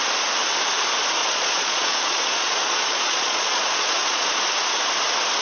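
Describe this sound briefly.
Fast mountain creek rushing over rocks in rapids: a loud, steady rush of whitewater.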